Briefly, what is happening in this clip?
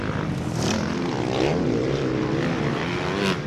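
Several motocross bike engines running hard and revving, the pitch rising and falling as riders accelerate and pass.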